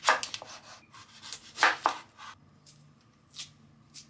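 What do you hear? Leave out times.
A chef's knife cutting through dragon fruit and knocking on a wooden cutting board.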